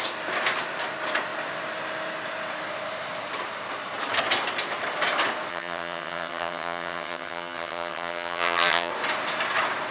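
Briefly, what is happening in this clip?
Komatsu PC200 hydraulic excavator's diesel engine running steadily under load.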